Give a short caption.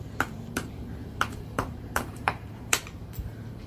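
A screwdriver jabbing and chipping at a plaster dinosaur-excavation block.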